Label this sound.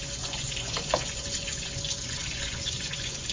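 faucet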